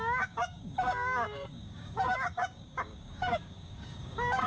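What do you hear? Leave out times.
Canada geese honking and clucking in quick, overlapping series of short calls, each rising and falling in pitch, over a steady high-pitched drone.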